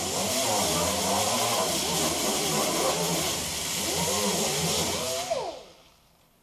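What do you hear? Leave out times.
A pneumatic hand tool (an air-line die grinder) running against the steel firewall, its pitch rising and falling as it bears on the metal over a hiss of air.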